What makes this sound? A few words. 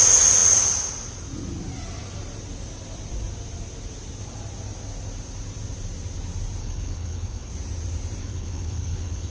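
breathing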